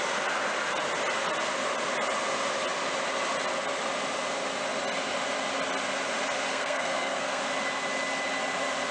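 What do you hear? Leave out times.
Case IH 8230 combine running steadily while harvesting soybeans: a continuous whir of engine and threshing machinery.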